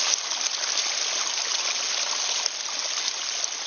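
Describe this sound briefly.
Small mountain stream running over rocks in a shallow riffle: a steady rushing trickle of water.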